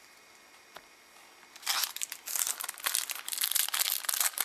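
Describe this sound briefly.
A trading-card pack's wrapper crinkling as it is torn open and handled.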